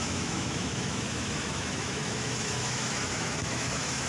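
Steady rumble and hiss of background vehicle noise, with two short knocks near the end.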